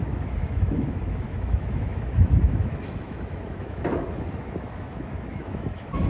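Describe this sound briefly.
Low, uneven rumble of idling diesel trucks.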